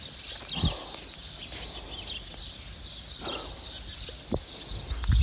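Footsteps on stone paving, a few soft footfalls and one sharper click, with small birds chirping throughout and a low rumble on the microphone near the end.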